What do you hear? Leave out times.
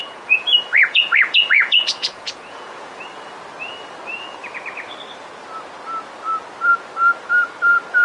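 A songbird, which the uploader identifies as a nightingale, singing a string of varied phrases, each a rapid run of repeated notes or trills with short pauses between them. The last phrase is a run of notes that grows steadily louder.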